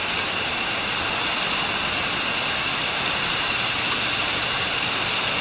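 A thin stream of water falling and splattering onto grass, a steady hiss.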